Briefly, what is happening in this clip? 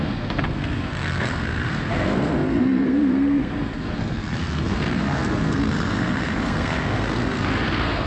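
Motocross bike engine racing at high revs, heard from on board the bike. The pitch rises and falls with the throttle.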